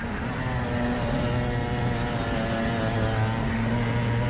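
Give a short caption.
CRG kart's Rotax Max 125cc two-stroke single-cylinder engine heard from the kart at racing speed.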